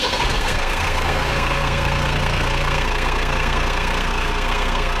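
A trawler's main diesel engine starting up abruptly and then running steadily at idle. The start does not blow the newly fitted 250-amp fuse on the engine start bank.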